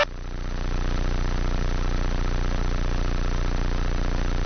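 Hummingbird helicopter in cruise flight, heard from inside the cabin: a steady, unbroken low drone of engine and rotors, with a faint steady high tone over it.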